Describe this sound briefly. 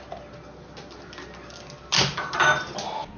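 Kitchen counter handling noises.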